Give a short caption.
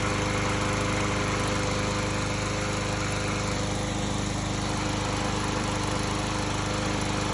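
Craftsman M220 lawn mower's 150cc Briggs & Stratton engine running steadily just after being pull-started.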